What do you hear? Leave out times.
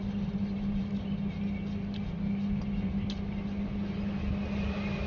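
A steady low mechanical hum with a few short, light clicks, of fingers against a glass plate during eating by hand.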